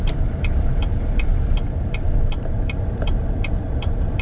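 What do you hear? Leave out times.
Steady low rumble of a car's engine and tyres on a snowy road, heard from inside the cabin.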